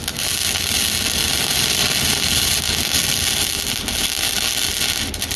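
Electric arc welding a new steel plate onto a rusted trailer frame: the arc's steady hiss, broken off briefly near the start and again about five seconds in.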